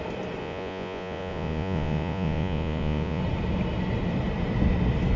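Car cabin noise while driving: a steady engine and tyre rumble that grows louder about a second in.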